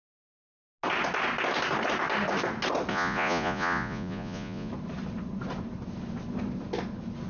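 A small group clapping for about three seconds, starting about a second in, then quieter room noise with a few light knocks.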